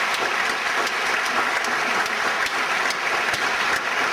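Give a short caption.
Theatre audience applauding: dense, steady clapping from many hands.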